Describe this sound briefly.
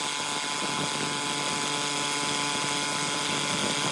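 Würth BMH 40-BL brushless SDS-max hammer drill drilling into concrete with a 30 mm bit, heard as a steady electric buzz.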